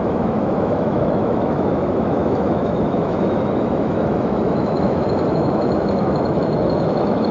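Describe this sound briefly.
N gauge model train running on the layout's track: a steady rumble of wheels on rails with a thin high whine that rises slightly in pitch.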